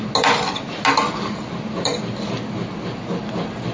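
Metal spoon and fork clinking against a plate: a handful of sharp clinks within about the first two seconds, the last one ringing briefly.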